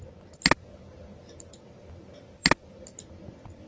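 Two computer mouse clicks about two seconds apart, each a sharp click followed at once by a softer one, with a few faint ticks in between.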